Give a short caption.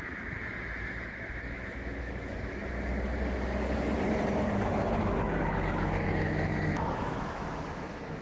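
A car passing by on the road.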